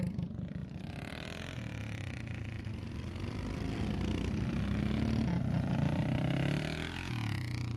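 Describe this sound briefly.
Several minibike engines revving hard, their pitch climbing and dropping again and again as the bikes accelerate and back off around the track.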